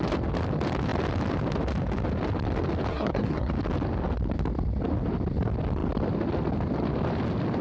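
Wind buffeting the microphone in a steady low rumble, over the wash of sea waves breaking on shoreline rocks.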